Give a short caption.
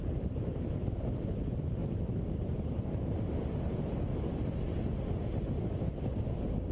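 Yamaha FZ1's inline-four engine running at road speed while riding, under a heavy rush of wind on the microphone.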